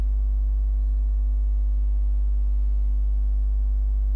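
Steady electrical mains hum with a low fundamental and a ladder of overtones, unchanging throughout.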